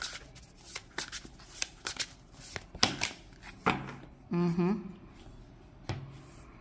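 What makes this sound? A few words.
playing cards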